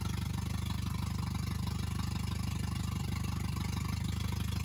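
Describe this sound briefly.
VW Golf race car's four-cylinder engine, fitted with a big cam, idling loud and steady with rapid choppy exhaust pulses through only about six inches of exhaust. It is freshly rebuilt and warming up after the cam swap.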